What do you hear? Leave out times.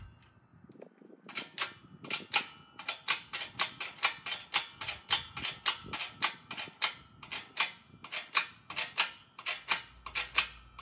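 Hydraulic shop press pumped in short strokes to drive a new bushing into a transmission sun gear.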